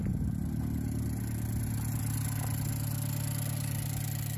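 Chevrolet Cobalt's LNF 2.0-litre turbocharged four-cylinder engine idling steadily, with a newly replaced EVAP purge solenoid fitted.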